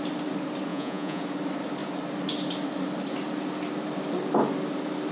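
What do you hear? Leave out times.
Food frying in a pan on the stove: a steady sizzle with scattered small pops, over a steady low hum.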